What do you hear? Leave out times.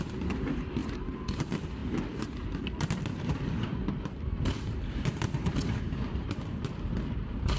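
Aerial fireworks display.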